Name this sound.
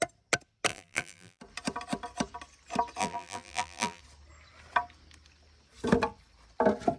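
machete, water tap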